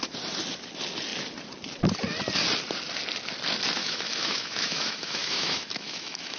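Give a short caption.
Crinkling and rustling close to the microphone.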